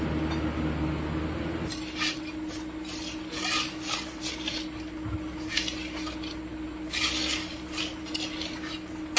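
Dump truck engine running steadily, dropping to a lower, quieter level about one and a half seconds in, with scattered light metallic clinks and clicks and one sharper click near the end.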